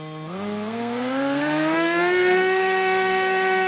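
T-Motor 2310 2200 kV brushless motor spinning an APC 6x4 propeller on a 3S battery during a bench wattage test. Its whine rises in pitch as the throttle is eased up, with a step about half a second in, then holds steady at low power from about two seconds in.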